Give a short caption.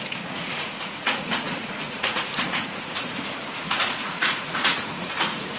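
Heavy hailstorm: hailstones pelting hard surfaces in a dense, irregular clatter of impacts over a steady rushing sound.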